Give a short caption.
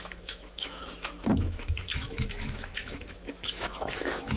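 Close-miked wet chewing and lip-smacking while eating rice and curry by hand, a quick run of short clicks and smacks. Fingers mix and scrape rice across a metal plate now and then.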